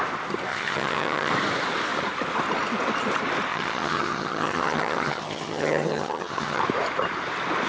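Steady rush of beach surf, with dogs growling and barking in rough play, more noticeably in the last couple of seconds.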